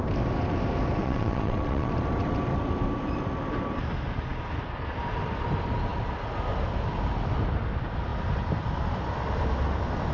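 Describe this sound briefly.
Semi-truck on the move at road speed: a steady drone of engine, tyres and wind heard from the cab.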